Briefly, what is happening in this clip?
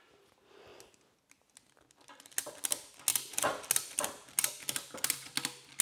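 A ratchet tie-down strap being tightened. The nylon webbing is pulled through the buckle in a few quick rasping pulls.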